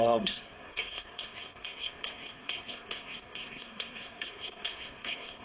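Kitchen knife blade drawn along a honing rod in quick alternating strokes, a metallic scraping about four times a second.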